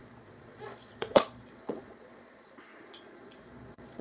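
A few sharp clicks and knocks of hard objects being handled and set down on a plastic tabletop. The loudest knock comes about one and a half seconds in.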